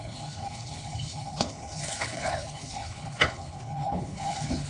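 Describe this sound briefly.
Beef pieces sizzling in hot oil with onions and whole spices as they are browned (bhuna), while a spatula stirs them.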